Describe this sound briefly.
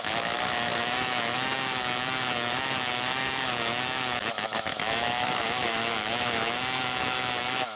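Stihl 070 two-stroke chainsaw running at high revs, ripping lengthwise along a log; its engine note wavers steadily as the chain bites, with brief dips a few times.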